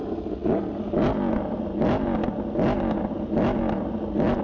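Aprilia RSV4's 65-degree V4 engine revved on the spot with repeated sharp throttle blips, about six in quick succession, each a quick rise and fall in pitch.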